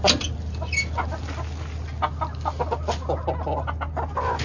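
Domestic chickens clucking in a coop, with scattered short clicks, a brief high chirp about a second in and a short call near the end.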